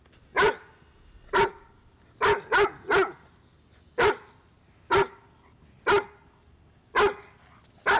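A dog barking at another dog, wanting to play: single sharp barks about once a second, eleven in all, with a quick run of three about two and a half seconds in.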